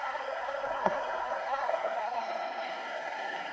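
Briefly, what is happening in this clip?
Motorboat engine and propeller heard underwater.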